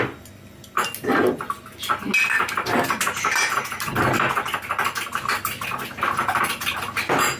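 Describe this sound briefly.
Dishes, spoons and glasses clinking and clattering in many short, irregular knocks as they are handled and put out to set the table.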